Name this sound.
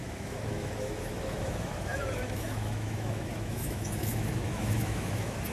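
traffic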